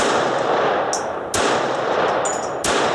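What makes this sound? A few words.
pistol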